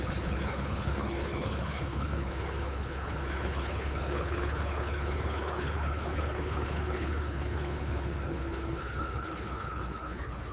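Tractor's diesel engine running steadily at road speed while towing a trolley, heard from the driver's seat as a loud, even low rumble.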